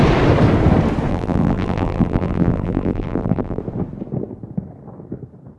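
A thunderclap rolling on as a long rumble that slowly dies away over about five seconds.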